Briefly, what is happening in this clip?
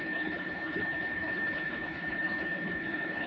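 Electric motors of the railway carriage lifting jacks running steadily, a constant high whine over a lower hum, as the screw jacks raise the passenger carriage.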